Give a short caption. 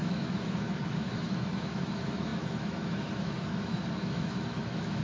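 Steady low hum of running machinery at an even level.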